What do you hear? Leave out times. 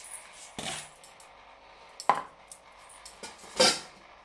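Kitchen dishes and utensils being handled.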